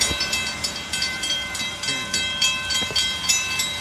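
Railroad crossing warning bell ringing in a steady rapid rhythm, about three strikes a second, while the flashing lights are on and the gates lower: the crossing is activated for an approaching train.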